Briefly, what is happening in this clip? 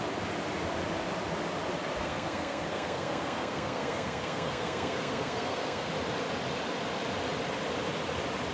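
Rushing water of river rapids.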